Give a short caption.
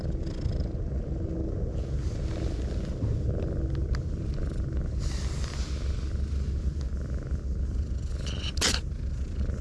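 Brown tabby cat purring steadily as it is stroked on the cheek and chin.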